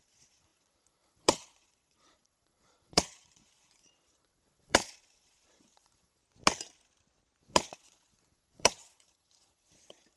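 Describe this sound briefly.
Axe chopping logs into firewood.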